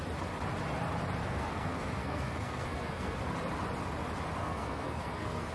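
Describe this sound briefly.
Steady rumble of motor-vehicle traffic.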